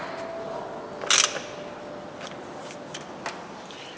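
Hand tools worked on the front of the engine: a short metallic rasp about a second in and a sharp click near the end.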